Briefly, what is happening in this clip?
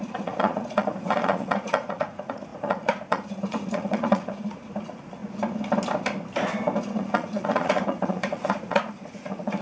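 Blue plastic exercise wheel spinning with several white-footed mice running in it at once: a continuous, uneven clicking and rattling of the wheel, mixed with the patter of small feet.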